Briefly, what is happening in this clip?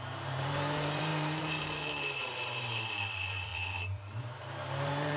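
Ferrex 120-watt mini bench grinder's carborundum wheel grinding a large steel chisel: a harsh grinding hiss in several passes, the motor's pitch dropping each time the big chisel bogs it down and rising again between passes.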